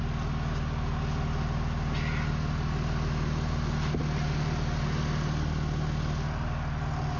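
Four-wheel-drive truck's engine running at steady revs, an even low drone that hardly changes in pitch.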